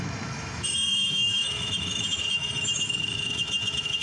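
Tunnel construction machinery: a low engine rumble, joined about a second in by a steady high-pitched whine that holds on.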